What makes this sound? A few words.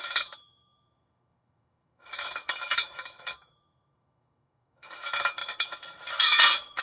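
chain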